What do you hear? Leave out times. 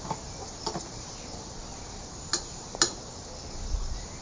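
A metal spoon clicking against a blender jar as it stirs and scoops thick blended fig pulp: a handful of short, sharp clicks at uneven gaps.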